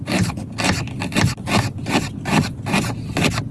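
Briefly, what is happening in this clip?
Kitchen knife slicing an onion on a wooden cutting board.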